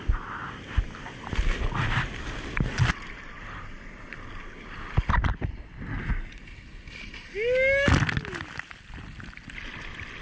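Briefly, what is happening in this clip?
Seawater splashing, sloshing and gurgling around a GoPro held at the surface in the surf, with uneven choppy noise and many small slaps of water against the housing.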